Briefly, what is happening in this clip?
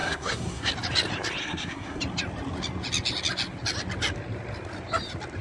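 A flock of gulls calling.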